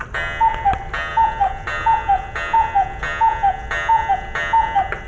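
Mechanical cuckoo clock striking the hour: its bellows pipes sound the two-note falling "cu-ckoo" seven times, about three calls every two seconds.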